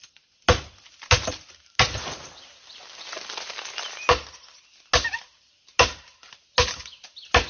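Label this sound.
hoe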